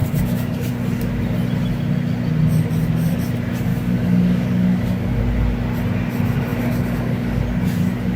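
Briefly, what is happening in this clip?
Colored pencil sketching on paper: a run of light scratching strokes, over a steady low hum.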